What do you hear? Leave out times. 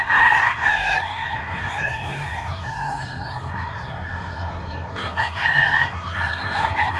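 Many gamefowl roosters crowing over one another, the calls breaking off abruptly several times.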